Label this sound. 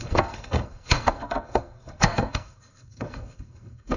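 car bumper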